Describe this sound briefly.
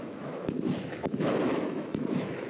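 Jekyll and Hyde 320-shot compound firework cake firing.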